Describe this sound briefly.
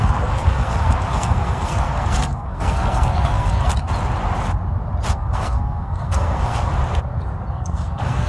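Footsteps walking over grass, with a steady low rumble underneath.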